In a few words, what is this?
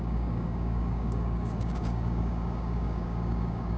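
machine hum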